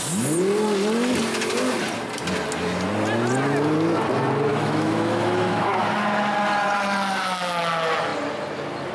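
Audi R8 LMS race car's V10 engine revving as the car pulls away, its pitch rising in several steps through the gears, then levelling off and fading near the end as it moves off.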